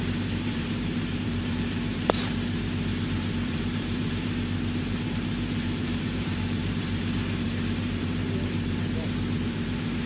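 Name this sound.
golf shot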